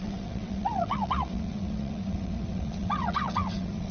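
Domestic turkey tom gobbling twice, about a second in and again about three seconds in. Each gobble is a short, quick run of three or four warbling notes.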